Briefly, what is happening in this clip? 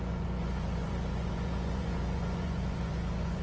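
Engine of an engine-driven high-pressure washer running steadily and driving its brass plunger pump.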